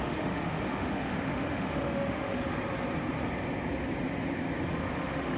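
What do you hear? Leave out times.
Running noise inside a Nagoya Municipal Subway 6050-series car: a steady rumble of wheels on rail and traction gear.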